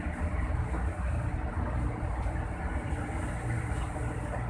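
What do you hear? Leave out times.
Low, steady engine rumble of a vehicle heard from inside its cab while it moves slowly in traffic, swelling a little at times, with a few faint clicks.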